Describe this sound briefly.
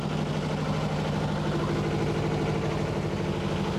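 Houseboat's onboard generator engine running steadily, a constant hum with a regular low throb, alongside the air-conditioner compressor units it powers.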